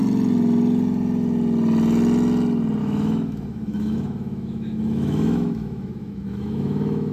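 Car engine running at low revs, its pitch wavering slightly with light throttle and easing off briefly twice.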